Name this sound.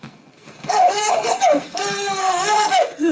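baby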